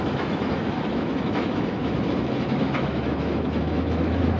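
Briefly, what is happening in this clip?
Roller coaster train hauled up its chain lift hill: a steady mechanical rumble with occasional sharp clanks.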